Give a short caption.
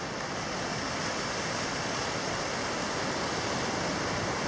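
Ocean surf breaking on a beach.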